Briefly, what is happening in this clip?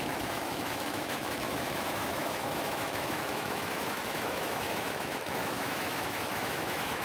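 A long run of firecrackers going off on the ground, the bangs coming so fast that they run together into one continuous crackle.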